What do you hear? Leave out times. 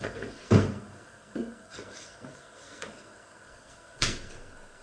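A series of knocks and thumps, like cupboard doors and drawers shutting.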